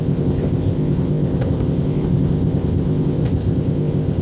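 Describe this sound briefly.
Steady cabin noise inside a jet airliner on descent: a deep, even rumble of engines and rushing air with a steady hum tone over it.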